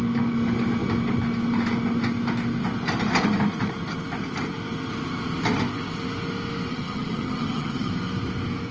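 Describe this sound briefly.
Excavator diesel engine and hydraulics running steadily.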